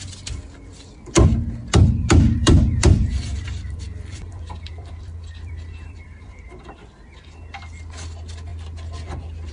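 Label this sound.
brake caliper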